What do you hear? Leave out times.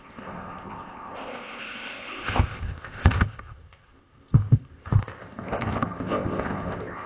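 Scuba diver breathing underwater through a regulator.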